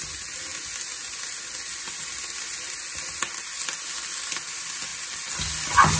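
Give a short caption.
Stir-fried rice and vegetables sizzling steadily in a hot frying pan, with occasional low knocks and scrapes.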